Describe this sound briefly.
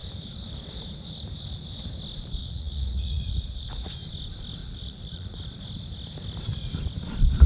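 Steady chorus of crickets and other insects trilling on two high pitches, over a low rumble.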